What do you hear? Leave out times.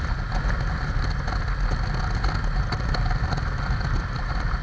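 Motorcycle riding at a steady easy pace: the engine running under a constant rumble of wind on the bike-mounted camera's microphone.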